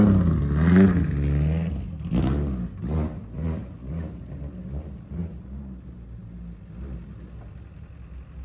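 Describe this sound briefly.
Stripped race car's engine revving hard several times, its pitch climbing and dropping. It fades as the car drives off across the lot.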